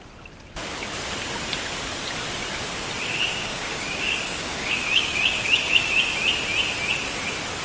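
A bird singing faintly over steady trail-camera microphone hiss: a series of about a dozen quick rising notes, roughly four a second, swelling and then fading over a few seconds.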